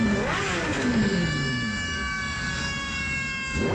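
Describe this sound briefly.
2019 Honda CBR1000RR SP inline-four, through an Arrow Pro-Race exhaust, revved on a dyno in quick throttle blips, each rev rising and falling away.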